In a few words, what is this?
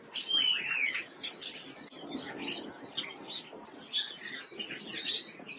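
songbird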